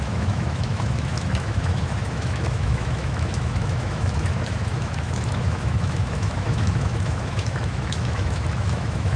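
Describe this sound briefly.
Steady rain falling on a wet paved surface, with many small drops splashing and ticking.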